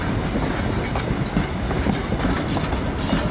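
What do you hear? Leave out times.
Red heritage passenger carriages rolling past on the track: a steady rumble of wheels on rail with irregular clicks and clacks as the wheels cross the rail joints.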